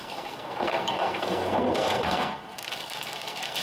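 A refrigerator's bottom freezer drawer being pulled open, with a few knocks and clicks about one to two seconds in as a parchment-wrapped roll of dough is set inside among the frozen contents.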